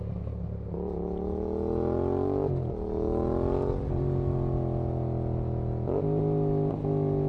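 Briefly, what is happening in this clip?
Yamaha XSR700 parallel-twin motorcycle engine running on a downhill ride. The revs fall away in long slow glides, broken by sudden jumps in pitch at gear changes.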